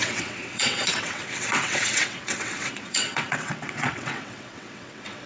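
Handling noise on a workbench: a string of light, sharp clicks and clinks, about eight in the first four seconds, then they stop.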